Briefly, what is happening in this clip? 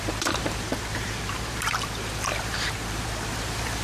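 Shallow muddy water sloshing and splashing in short, irregular bursts, with drips, as hands work through the mud for snails.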